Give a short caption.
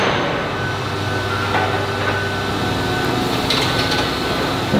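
Steel-bar handling floor in a bearing factory.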